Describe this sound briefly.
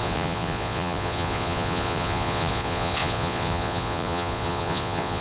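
Kepok banana slices sizzling steadily as they fry in a little oil in a nonstick pan.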